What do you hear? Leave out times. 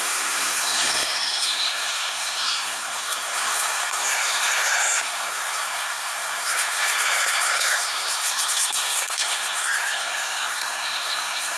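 Outdoor ambience: steady background noise with scattered bird chirps and calls coming and going.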